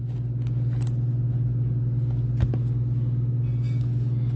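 A steady low hum, like a fan or other room machinery. One sharp tap comes about halfway through, and near the end there is a brief crinkle as a card pack is handled.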